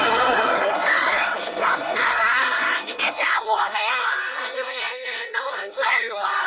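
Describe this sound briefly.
Several children's voices wailing and crying out together in overlapping, drawn-out cries.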